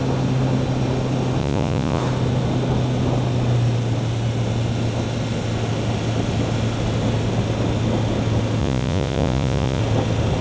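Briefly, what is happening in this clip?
Motorcycle engine running at steady revs under a constant rush of wind and road noise on a wet road.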